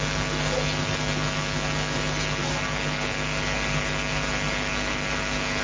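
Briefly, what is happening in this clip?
Steady electrical mains hum with many overtones, running on its own.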